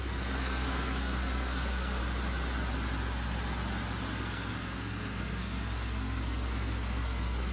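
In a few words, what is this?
floor cleaning machine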